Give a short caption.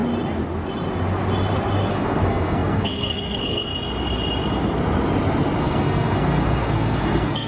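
Dense city road traffic: engines running and tyres on the road, with many short horn honks from the surrounding vehicles.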